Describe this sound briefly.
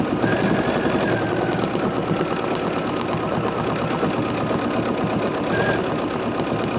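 Bernina sewing machine free-motion quilting: the needle stitches fast and steadily over the motor's whine.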